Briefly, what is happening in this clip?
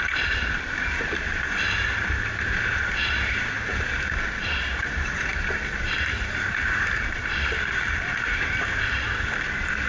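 Outdoor pond hockey on natural ice: scattered sharp clacks of sticks and puck and the scrape of skates over a steady hiss of the rink.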